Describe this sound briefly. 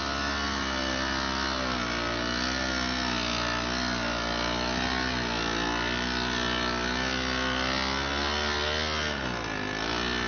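Homemade mini tractor's Bajaj Chetak scooter engine, a single-cylinder two-stroke, running hard under load as it tows an auto-rickshaw through mud.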